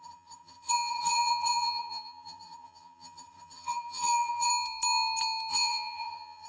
21.01.2009 13:50
kuhglocke, vermutlich aus dem touristenladen, mit der aufschrift "kleinwalsertal" / cowbell, probably from the tourist shop, with label "kleinwalsertal"
Berlin, Deutschland, 21 January 2009, 13:50